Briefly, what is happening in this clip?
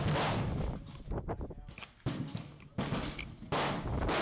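Gunfire from other shooters on the firing line.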